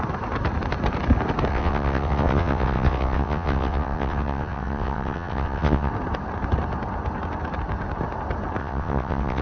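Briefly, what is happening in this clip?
Freight train of open-top hopper cars rolling past close by.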